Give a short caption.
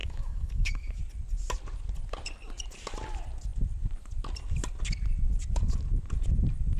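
Tennis rally on an outdoor hard court: repeated sharp knocks of the ball being struck by rackets and bouncing, with footfalls on the court. Under them runs a loud, uneven low rumble.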